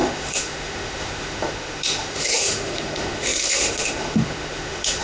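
Hand-held vegetable peeler scraping strips of skin off a broccoli stalk: a series of short, irregular scrapes.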